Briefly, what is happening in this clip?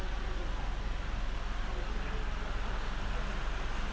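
Street traffic noise, with tyres hissing on wet asphalt and faint voices in the background.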